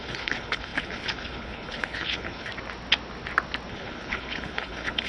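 Newborn puppy suckling milk from a baby bottle: quick, irregular wet smacking clicks, several a second, with one louder click about two and a half seconds in.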